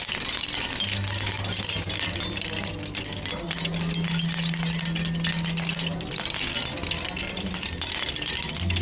bonifazius, bürknerstr. - muschellampe
20.02.2009 17:00 muschellampe / shell lamp
Berlin, Deutschland